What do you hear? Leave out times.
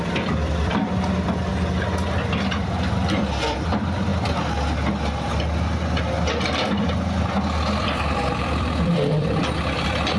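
Diesel engines of a Hitachi hydraulic excavator and a small Isuzu dump truck running steadily, with scattered knocks and clatter as soil and rocks drop from the excavator bucket into the truck's steel bed.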